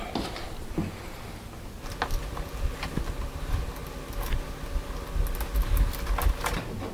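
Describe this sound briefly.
Light clicks and rustles of a plastic pulley and coated wire cable being handled as the cable is threaded around the pulley.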